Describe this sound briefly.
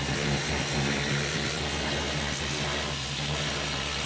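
Pressure washer running steadily: a motor's low, even hum under the hiss of its water jet spraying into a car's engine bay to rinse off degreaser.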